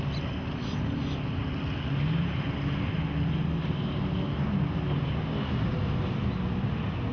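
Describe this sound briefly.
Volvo Penta 5.7 GL V8 inboard boat engine running with a low, steady hum over a steady hiss.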